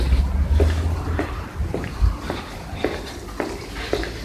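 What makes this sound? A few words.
footsteps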